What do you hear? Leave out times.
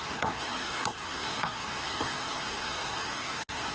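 Folding pruning saw cutting through a green sapling.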